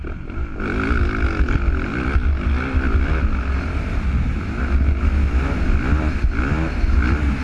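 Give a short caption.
Yamaha motocross bike's engine heard from on board, revving up and down repeatedly as it is ridden hard, with a few short lulls, under heavy wind buffeting on the microphone.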